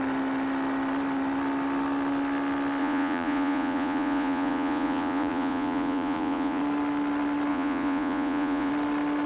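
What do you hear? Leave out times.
Air-cooled inline-four engine of a 1170 cc P&M Kawasaki race bike held at high revs under full throttle, heard onboard with wind rushing past.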